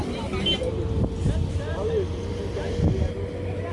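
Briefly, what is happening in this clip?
Busy roadside street sound: vehicles running past and background voices of people nearby, with a few light knocks.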